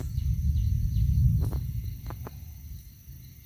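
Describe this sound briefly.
Evening insect chorus, with crickets trilling steadily at a high pitch and a few short bird chirps.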